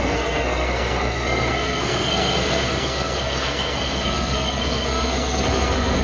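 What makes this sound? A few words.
passenger train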